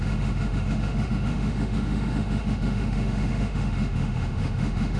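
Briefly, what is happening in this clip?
Turbocharged VW drag Bug engine idling, heard from inside the car.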